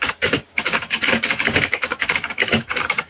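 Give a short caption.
Fast touch typing on a mechanical keyboard at about 74 words a minute.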